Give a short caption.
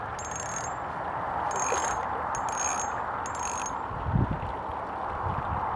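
Fishing reel ratcheting in four short bursts of metallic clicking with a high ring as a hooked carp is played, over a steady hiss of water and wind.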